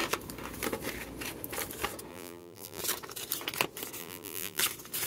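Paper dollar bills and a clear plastic binder pocket being handled, giving faint, irregular crinkles and rustles as cash is slipped into the pocket.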